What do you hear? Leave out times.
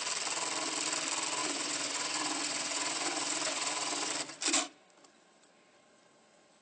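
JACK computerized pattern tacker sewing a W-stitch pattern on 1-inch webbing.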